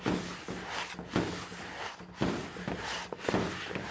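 Hands kneading a crumbly corn-flour dough in a plastic bowl: irregular soft squishing and pressing, with a few dull knocks of the dough against the bowl.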